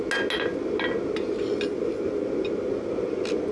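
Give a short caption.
Hand hammer striking a red-hot laminated knife blade on a steel anvil, each blow ringing.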